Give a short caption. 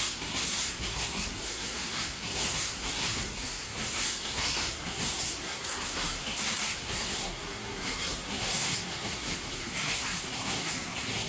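Loaded JR Freight Koki container wagons rolling past at speed: a continuous clickety-clack of wheels over rail joints with steady rumble and hiss.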